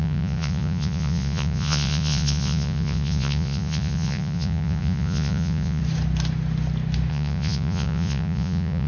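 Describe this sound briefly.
Small plastic bag of sandy paydirt crinkling and crackling in the fingers as it is worked open, in irregular little clicks.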